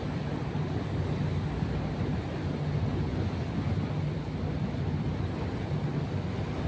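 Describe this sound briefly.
Tugboat under way: the engine drones steadily and low, under the constant rush of propeller wash churning behind the stern.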